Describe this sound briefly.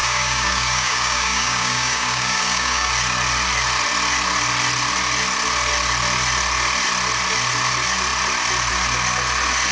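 Sieg X2 CNC mini mill cutting metal: the spindle motor and end mill run steadily in the cut while coolant sprays on the work, a loud constant hiss over a regular low pulsing.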